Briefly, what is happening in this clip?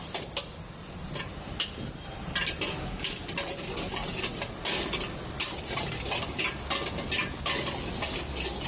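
Steel ladle repeatedly clanging and scraping against a wok while stir-frying fried rice, in quick irregular strikes over a steady low rumble.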